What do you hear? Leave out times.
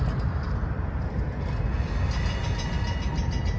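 Diesel locomotives of an unseen train running with a low, steady engine rumble.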